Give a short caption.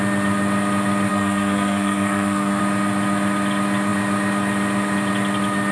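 CNC lathe running through a turning cycle: a steady hum of several tones from the spindle drive and feed motor.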